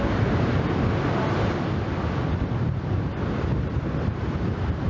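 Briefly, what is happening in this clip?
Push boat's propeller wash churning and its diesel engine running steadily, with wind buffeting the microphone.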